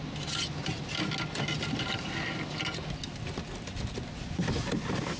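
Hands working a thin LED wire through the plastic door-handle bowl and handling the interior door trim: rubbing and rustling with scattered light clicks, and two louder plastic knocks a little before the end. A steady low hum runs underneath.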